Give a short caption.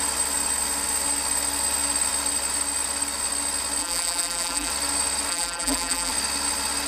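Milling machine with an end mill taking a side cut on a cast-iron engine cylinder.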